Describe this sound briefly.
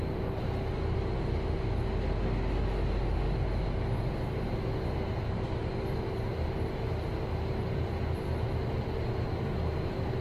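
Former GoldStar passenger elevator travelling down several floors, heard from inside the car: a steady low rumble of the ride with a constant hum tone.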